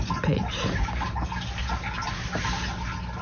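Soft rustle of a paper coloring-book page being turned by hand.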